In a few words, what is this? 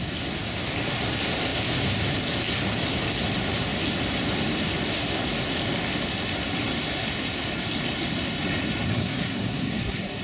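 rain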